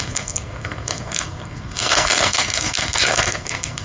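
Clear plastic sticker packaging crinkling as it is handled, in short scattered rustles that come thicker in the second half.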